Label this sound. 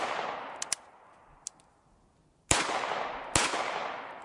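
pistol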